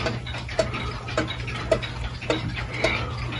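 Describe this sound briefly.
Battery-powered electromechanical wall clock movement ticking steadily.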